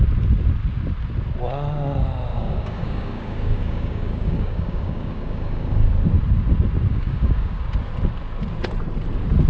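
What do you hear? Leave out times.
Suzuki JB64 Jimny driving on a gravel forest road, a steady low rumble of engine and tyres heard inside the cabin.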